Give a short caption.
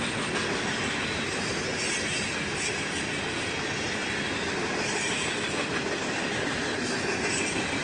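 Union Pacific mixed freight train's cars (gondolas, hoppers and a centerbeam flatcar) rolling past at close range: a loud, steady rumble of steel wheels on the rails.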